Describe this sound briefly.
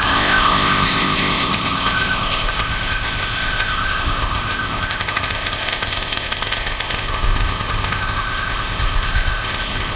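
Vespa scooter engine running at a steady riding speed, with a constant low rumble of wind on the microphone.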